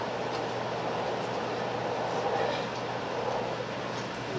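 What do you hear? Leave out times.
Cabin running noise of a 500 series Shinkansen just pulling out of the station.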